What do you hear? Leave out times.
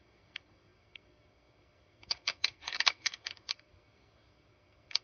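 Light metallic clicks from handling a chrome G10 .177 BB repeater air pistol.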